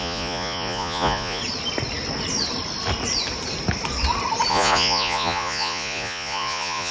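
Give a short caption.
Forest ambience: many small birds chirping in short, quick calls over a steady high-pitched insect drone, with soft footsteps on a dirt trail and a few sharp clicks, the loudest late on.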